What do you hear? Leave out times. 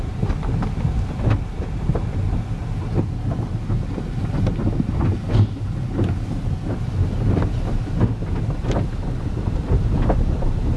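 Automatic car wash heard from inside the car's cabin: water spraying and drumming on the body and windows as a loud low rumble, with many irregular splats and knocks.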